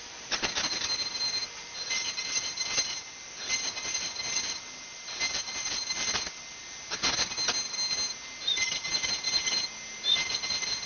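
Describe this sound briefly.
Makita trim router on a CNC machine running a downcut bit through a cedar fence picket.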